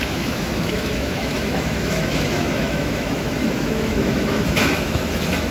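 Steady, indistinct background din of a large covered market hall, a low, even rumble with a few faint clicks and a brief rustle about four and a half seconds in.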